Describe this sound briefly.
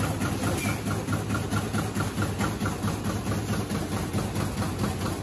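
Automatic high-speed T-shirt plastic bag making machine running.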